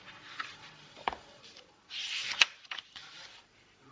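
Fabriano A5 hardcover sketchbook being opened and a page turned by hand: a sharp tap about a second in, then a brief papery swish that ends in a crisp slap of the page a little past halfway, with a couple of lighter ticks after it.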